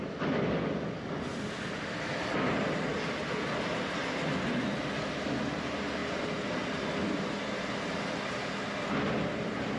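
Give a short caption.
An articulated lorry's engine running under low load as the truck rolls slowly onto a ferry's vehicle deck, heard from inside the cab as a dense rumble.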